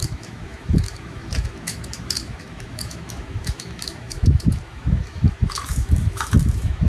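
Plastic baby toys clicking and rattling in short bursts, with a louder rattle about five and a half seconds in, and soft low thumps.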